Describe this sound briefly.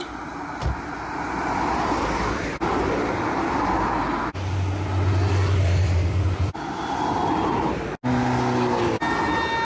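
Road noise of vehicles passing for the first part.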